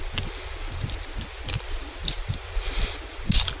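A few faint, scattered computer mouse clicks as a chart is dragged across the screen, over a steady low background noise.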